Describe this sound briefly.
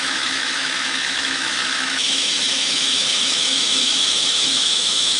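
A few tool clanks.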